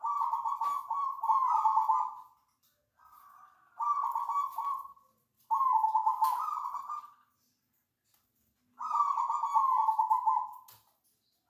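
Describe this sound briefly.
Zebra dove (perkutut) singing.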